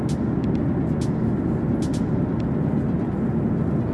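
Steady low roar of airliner cabin noise in cruise, heard at a window seat, with a few faint ticks.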